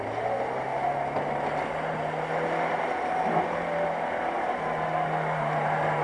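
Lada Niva's four-cylinder engine revving under load as it drives through muddy grass. The pitch climbs in the first moment and holds steady, dips briefly about four and a half seconds in, picks up again, then falls as the engine eases off near the end.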